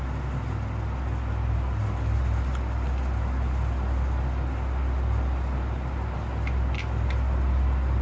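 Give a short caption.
A steady low background hum. A few faint clicks come from small screws being driven back into a tablet's housing with a screwdriver.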